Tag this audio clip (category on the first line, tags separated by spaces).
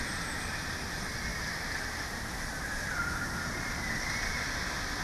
Soundscapes > Nature
artistic-intervention Dendrophone field-recording modified-soundscape natural-soundscape nature raspberry-pi soundscape weather-data